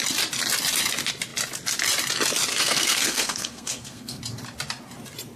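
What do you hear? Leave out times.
Clear plastic wrapping crinkling and rustling in the hands as it is pulled off the metal I/O shield, with many small crackles.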